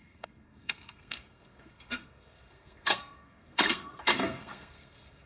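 Scattered metal clinks and clanks, about seven separate knocks, from hand tools and the shock's mounting hardware as a stock CFMOTO ZForce rear shock is worked free. A couple of the louder knocks, about three and four seconds in, ring briefly.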